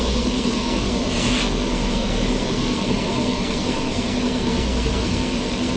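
Steady low mechanical hum and rumble, with a short hiss about a second in.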